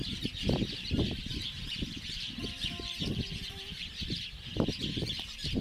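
A flock of welcome swallows twittering, a steady high chatter, with gusts of wind buffeting the microphone.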